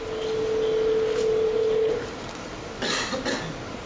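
Telephone ringback tone from the call being placed, heard through the phone's earbud: a single steady tone ring lasting about two seconds. Two short noises follow about three seconds in.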